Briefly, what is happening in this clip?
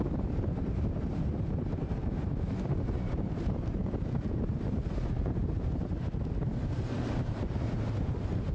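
Wind buffeting the microphone over a motorboat engine running on the water.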